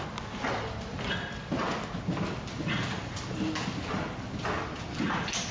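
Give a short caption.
Hoofbeats of a horse cantering on soft dirt arena footing.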